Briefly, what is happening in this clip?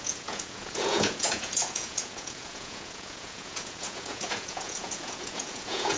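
A dog licking a tiled floor.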